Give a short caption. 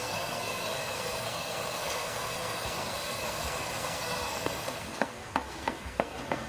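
Battered squid deep-frying in hot oil in a large steel wok: a steady sizzle with scattered crackles and pops.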